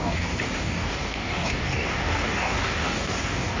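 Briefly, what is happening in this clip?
Steady wind noise on the microphone over water lapping against a kayak's hull, with a few faint clicks.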